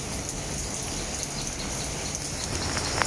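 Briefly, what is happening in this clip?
Steady rain falling on leaves.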